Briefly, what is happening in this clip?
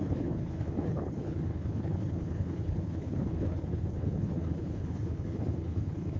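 ATV engine idling steadily close by.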